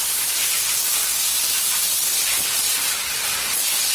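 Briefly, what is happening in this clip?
Pet grooming dryer blowing air through its hose nozzle onto an American bully puppy's coat: a steady, loud rushing hiss with a low hum underneath.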